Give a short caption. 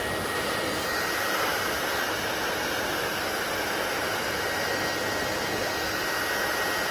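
Panasonic hand-held hair dryer blowing steadily, a thin high motor whine over the rush of air, swelling and fading a little now and then as it is moved over wet hair.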